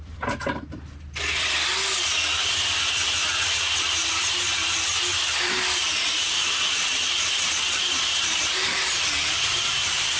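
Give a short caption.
A few knocks.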